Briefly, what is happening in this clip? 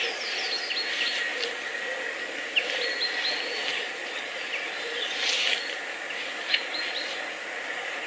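Small birds chirping in short, high, quick runs of calls, over a faint steady outdoor background.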